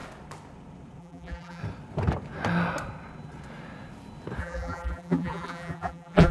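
Car door opened, rustling as someone climbs into the driver's seat, then the door slammed shut with a single loud thud near the end.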